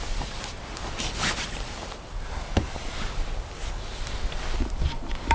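Wind buffeting the microphone in a low, uneven rumble, with the rustle of a nylon down jacket as arms move and a few light knocks, the last near the end.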